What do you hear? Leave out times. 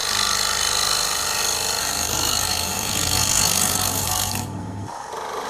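Round tungsten carbide cutter on a TurnMaster turning tool cutting the outside of a cross-grain bowl blank spinning on a wood lathe: a steady rushing scrape as shavings come off, broken by three short gaps.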